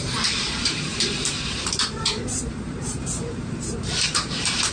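Small Arduino robot car's DC gear motors and sensor servo running, heard as irregular sharp clicks and ticks over a low hum.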